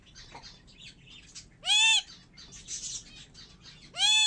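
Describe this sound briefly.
Pet parrot squawking.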